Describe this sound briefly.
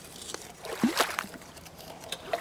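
Small splashes, plops and trickles of shallow puddle water as a plastic toy crocodile is pushed into it, in short irregular bursts.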